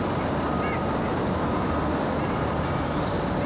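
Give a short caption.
Outdoor riverside ambience.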